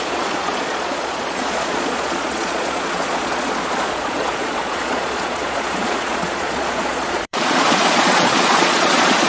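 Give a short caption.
Steady rushing and splashing of a small woodland stream running over rocks and down little cascades.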